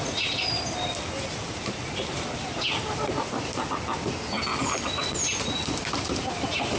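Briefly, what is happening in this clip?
Several hens clucking and calling as they feed.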